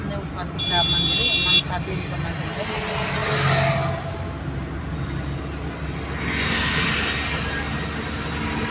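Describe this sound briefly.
Steady road and engine rumble heard inside a moving car's cabin on a highway, with other vehicles swelling past.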